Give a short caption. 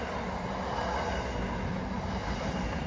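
A freight train's container wagons rolling past at speed, a steady rumble with the clickety-clack of wheels over the rail joints.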